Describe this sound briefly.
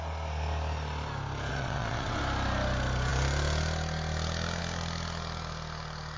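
Quad bike (ATV) engine working under throttle as it climbs a snow-covered trail.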